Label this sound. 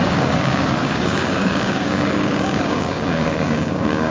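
dirt bikes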